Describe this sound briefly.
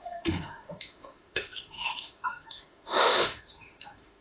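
Close-up eating sounds: scattered wet mouth clicks, chewing and lip smacks as rice and curry are eaten by hand from steel plates.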